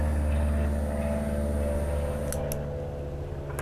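Butane torch lighter being worked to light a cigar, with a couple of soft thumps about two seconds in and then sharp clicks, over a steady low hum.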